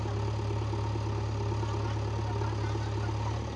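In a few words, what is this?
backhoe engine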